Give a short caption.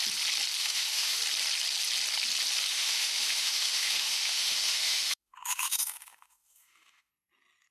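Hot oil in an iron kadhai sizzling steadily as a batch is deep-fried.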